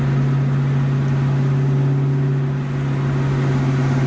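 Car driving at a steady speed, heard from inside the cabin: an even, low engine drone with road noise.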